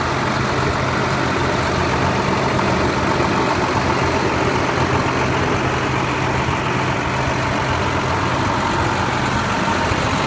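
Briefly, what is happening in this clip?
The MaxxForce DT inline-six diesel of a 2012 International 4300 dump truck idling steadily.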